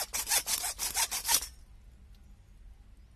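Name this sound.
hacksaw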